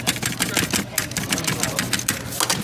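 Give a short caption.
Quick, irregular clicks and taps as a rubber cord gasket is pressed and shimmied into the groove around the filter paper at the rim of a filter trolley's funnel, sealing the paper's edge against leaks.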